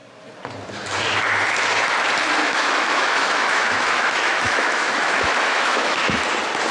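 Audience applauding, swelling about half a second in, holding steady, then fading near the end.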